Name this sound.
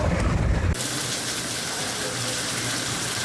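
rain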